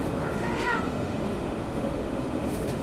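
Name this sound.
kitten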